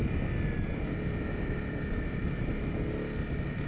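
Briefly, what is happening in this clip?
Honda CRF250 Rally's single-cylinder four-stroke engine running as the bike rides along a dirt track, its note rising and falling with throttle changes a few times.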